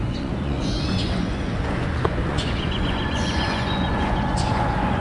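Footsteps of a person walking on pavement over a low steady outdoor rumble, with a bird's rapid trill a little after halfway.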